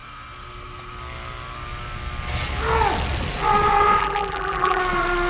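A motorised skin-grafting dermatome switches on suddenly and runs with a steady buzz that grows louder. About two and a half seconds in, high pitched tones slide downward and then hold over it.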